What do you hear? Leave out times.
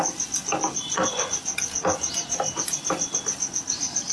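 Hands kneading and mashing boiled sweet potato in a steel bowl.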